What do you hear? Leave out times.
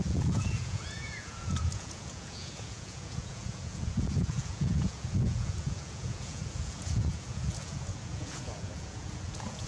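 Wind buffeting the microphone in uneven gusts, a low rumble that swells and eases.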